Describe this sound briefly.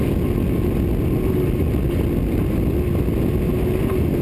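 Off-road race car's engine running hard at fairly steady revs, its pitch wavering slightly, under a heavy rumble of wind and rough dirt track on the hood-mounted camera.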